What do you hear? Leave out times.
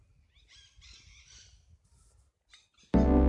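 Birds calling: repeated bursts of short, high chirps throughout, with a few lower calls among them.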